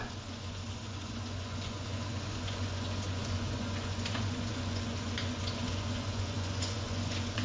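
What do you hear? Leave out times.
Shrimp and chopped garlic sizzling in hot oil in a non-stick wok over high heat, with a wooden spatula scraping and tapping the pan as they are stirred.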